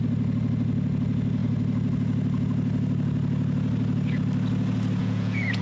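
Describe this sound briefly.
Nissan 240SX engine idling steadily with an even low pulse.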